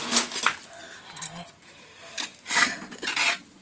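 Scraping and rustling of steamed sticky rice being scooped and turned by a gloved hand in a metal pot, in two bouts of a second or so each.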